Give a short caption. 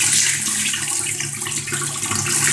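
Kitchen tap running onto green lentils being rinsed and rubbed by hand in a plastic colander over a sink.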